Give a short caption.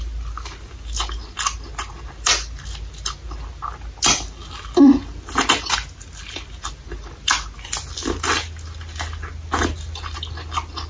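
Close-up eating sounds: irregular crunchy bites and chewing of buttered corn on the cob, with wet mouth clicks.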